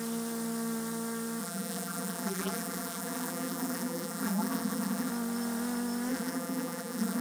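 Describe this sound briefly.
Multirotor FPV drone's electric motors and propellers humming steadily while it hovers, heard loud from its onboard camera, the pitch dipping briefly several times as the throttle shifts.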